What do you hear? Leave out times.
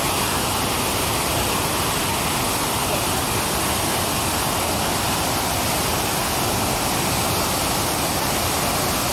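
Floodwater pouring through the open spillway shutters of a reservoir dam and churning into white water below: a loud, steady rush of falling water that holds even throughout.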